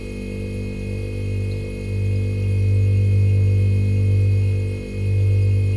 Poznan, Windy Hill district, kitchen - refrigerator
i placed the recorder behind the fridge. nice layers of sounds, different ringing sounds, cracks of the casing, drops and flow of the cooling gas, and wonderful low end drone
Poznań, Poland